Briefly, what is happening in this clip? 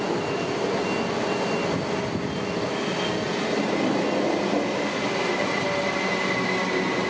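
A train running on the rails.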